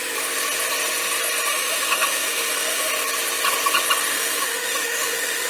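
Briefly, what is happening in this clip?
FDM 3D printer running a print: the stepper motors whine in shifting pitches as the print head moves, over a steady hum from the hotend's cooling fan.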